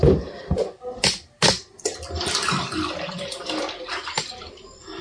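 A plastic tub knocked and handled a few times, then thick wet corn-and-millet pap slurry sloshing and pouring out of it into a cloth pillowcase strainer, starting about one and a half seconds in.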